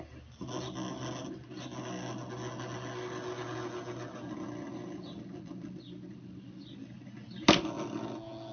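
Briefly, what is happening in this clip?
Plastic spinning-top figure, a 1984 Tomy Break Dancer, spinning and scraping on a wooden tabletop, with several sharp clacks as it tips over, hits the wood and is handled and set going again.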